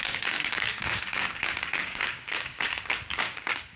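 People clapping their hands: a dense, uneven run of sharp claps, as in applause.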